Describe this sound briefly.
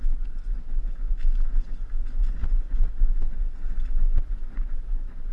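Wind buffeting an action camera's microphone on a mountain bike riding a dirt forest singletrack, a heavy fluctuating low rumble, with small irregular knocks and rattles from the bike jolting over the ground.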